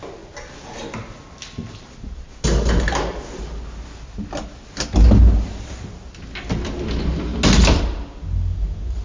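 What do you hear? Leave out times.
Elevator doors being opened and shut.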